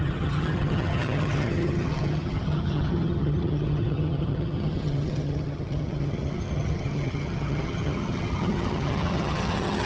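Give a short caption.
Road traffic on a highway bridge.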